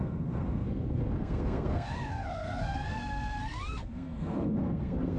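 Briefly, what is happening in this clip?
FPV quadcopter's brushless motors and propellers whining, the pitch climbing and dropping sharply as the throttle is punched and cut during dives and rolls, over a steady rush of air noise.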